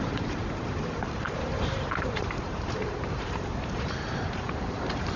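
Steady low outdoor background rumble, with a few faint clicks scattered through the middle.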